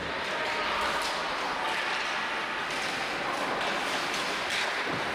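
Ice hockey play on a rink: skates scraping the ice in a steady hiss, with several sharp knocks of sticks and puck.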